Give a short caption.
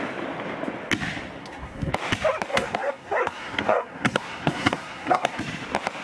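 Consumer firework aerial shells bursting in quick succession, a dense run of sharp bangs and crackling.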